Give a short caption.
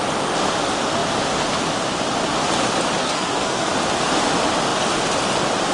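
A river in flood, fast floodwater rushing and churning around a stone bridge pier. It makes a loud, steady rushing noise.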